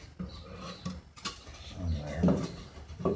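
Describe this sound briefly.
Plywood panels being handled and shifted about, giving a few light, scattered wooden knocks and taps.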